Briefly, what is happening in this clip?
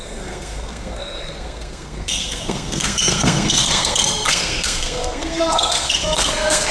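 Badminton play in a large, echoing sports hall: sharp racket strikes on the shuttlecock and footfalls on the wooden court.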